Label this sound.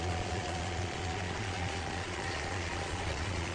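waterfall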